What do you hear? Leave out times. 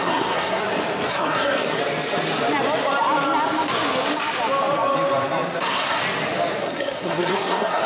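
Badminton rackets hitting the shuttlecock in scattered sharp smacks during doubles play, echoing in a large hall over the steady chatter of spectators.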